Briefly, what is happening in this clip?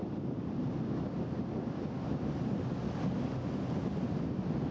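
Steady wind buffeting the microphone over the rush of water around a moving boat, with a low rumble underneath. It starts abruptly as the scene begins.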